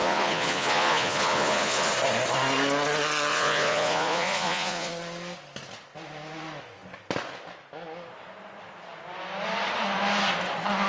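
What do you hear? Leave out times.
Hyundai i20 G4 rally car driven hard on gravel: its engine note climbs and drops as it shifts gear.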